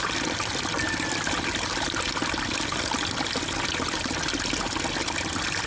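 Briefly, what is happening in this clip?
Steady trickling and bubbling of water in a home aquarium, from its circulating water and rising air bubbles.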